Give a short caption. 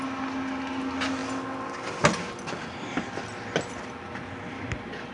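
Taylor C712 soft serve machine running.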